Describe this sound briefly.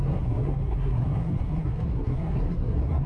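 Riding noise picked up by a helmet microphone on a 2013 Honda Gold Wing GL1800: wind rushing past the helmet over the low, even drone of the flat-six engine at a steady speed.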